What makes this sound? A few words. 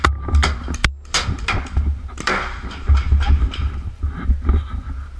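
paintball marker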